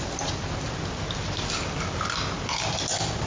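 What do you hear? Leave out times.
Clear slime being squeezed out of a plastic jar and pressed and stretched by hand, making irregular sticky little crackles, pops and clicks.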